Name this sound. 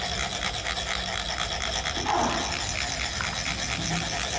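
chak-pur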